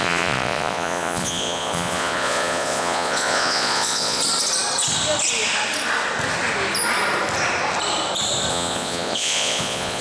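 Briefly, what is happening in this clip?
A basketball bouncing on a gym floor amid players' shoes squeaking and shouted calls, all echoing in a large indoor hall.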